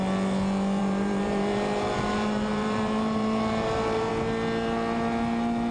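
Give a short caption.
Small racing car's engine heard from inside the cabin, held at high revs in a steady drone.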